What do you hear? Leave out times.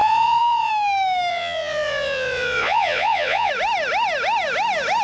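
Ambulance siren.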